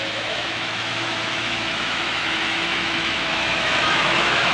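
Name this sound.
truck engine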